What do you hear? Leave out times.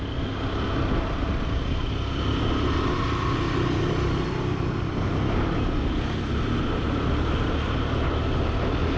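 Riding on a motorbike: steady wind rush over the microphone and road noise, with the bike's engine running underneath.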